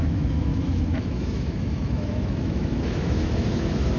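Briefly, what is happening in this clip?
Steady roadside traffic noise: a low rumble of passing motorbikes and cars.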